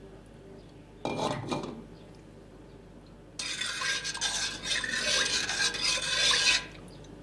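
A metal spoon stirring warm soy milk in a stainless steel pot, scraping against the pot for about three seconds: nigari coagulant being stirred in to separate curd from whey. A short splash about a second in, as the nigari solution is poured from a small glass bowl.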